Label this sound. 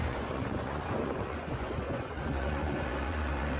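excavator engine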